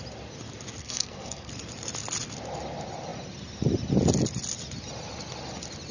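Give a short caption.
Scattered rustles, bumps and a click from rod, reel and arm being handled close to the microphone, over a faint outdoor background.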